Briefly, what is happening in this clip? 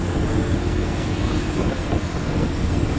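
Steady engine and road noise of a motor vehicle being driven.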